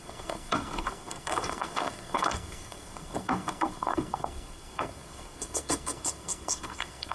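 Small parts and tools being handled at close range: scattered clicks, knocks and short scrapes, then a quick run of light clicks near the end.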